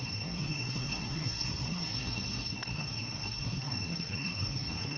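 Steady, unbroken high-pitched insect drone over a low outdoor rumble, with a few faint sharp clicks.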